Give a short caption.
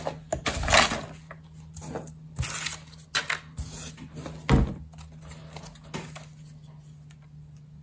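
Scattered knocks, taps and rustles of paper and art materials being handled on a wooden drafting table, over a faint steady hum.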